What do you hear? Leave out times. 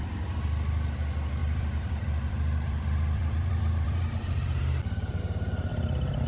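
Honda RVF750 (RC45)'s 750 cc V4 engine idling steadily.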